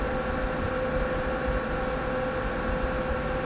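Olivetti NetStrada 3200 dual Pentium II server running through its power-on memory test: a steady whir of cooling fans with a constant mid-pitched whine.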